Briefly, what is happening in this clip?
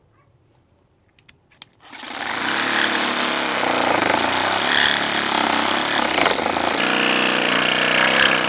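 Green Bosch electric reciprocating saw cutting through a piece of ostrich leg.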